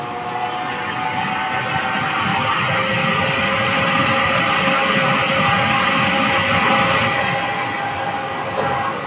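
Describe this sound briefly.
A long hit on a dual-coil rebuildable dripping atomizer (0.65 ohm) fired at 5.55 volts.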